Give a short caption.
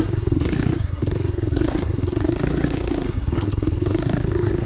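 Pit bike engine running under throttle, its note rising and falling again and again as the bike is ridden along a bumpy dirt trail. Rattles and knocks from the bike over the rough ground run through it.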